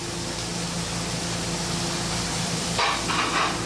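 Slices of picanha sizzling steadily on a hot flat-top griddle, with a low steady hum underneath.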